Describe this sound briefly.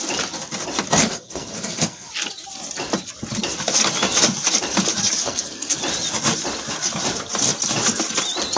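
Scissor points stabbing air holes through a cardboard box.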